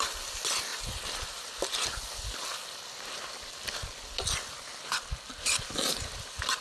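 A steel ladle scraping and knocking irregularly against a large iron kadai as chicken fry is stirred, over a steady sizzle from the pan.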